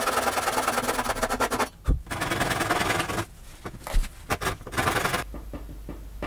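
Japanese pull saw cutting tenons in pine pallet wood: fast sawing strokes for about two seconds, then two shorter bursts of sawing. A sharp knock about three and a half seconds in, and the last couple of seconds are quieter, with only light taps.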